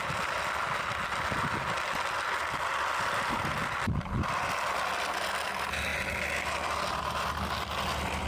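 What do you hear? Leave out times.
Plastic toy cement mixer truck pushed by hand along a concrete wall.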